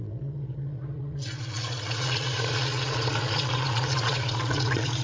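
Hot oil bursts into a sizzle about one and a half seconds in as whole scored Spanish mackerel go into the pan, then keeps sizzling and crackling, over a steady low hum.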